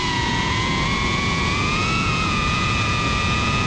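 FPV quadcopter's motors and propellers whining steadily in flight, the pitch rising a little about two seconds in and then holding, over rushing wind noise.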